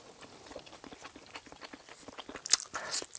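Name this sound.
chewing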